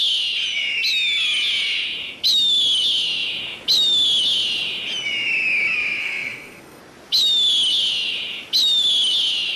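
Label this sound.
eagle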